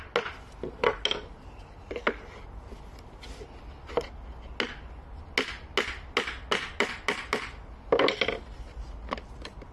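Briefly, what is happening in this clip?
Small metal-headed hammer tapping wooden wedges and pegs home in a wooden workbench, driving them tight to clamp a board upright. Sharp wooden knocks come in quick runs of eight or nine strikes, with single taps and a brief rattle of wood between the runs.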